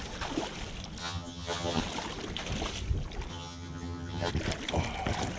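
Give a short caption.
Hooked salmon thrashing and splashing at the water's surface, in several loud surges of splashing.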